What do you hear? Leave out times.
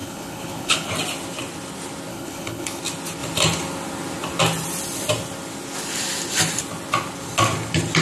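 Soldering iron tip and a metal tool clicking and scraping lightly on a circuit board as damaged surface-mount resistors and a diode are desoldered and lifted off: faint, irregular small ticks.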